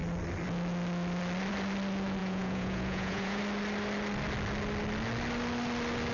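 Electric motor and propeller of a small RC biplane at high throttle, heard from a camera mounted just behind the prop during a hand launch and climb-out: a loud steady motor buzz over rushing prop wash and wind. The pitch steps up slightly about one and a half seconds in and again about four and a half seconds in.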